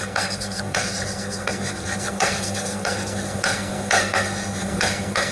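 Chalk writing on a chalkboard: about a dozen short, sharp taps and scrapes at an uneven pace as the letters are formed.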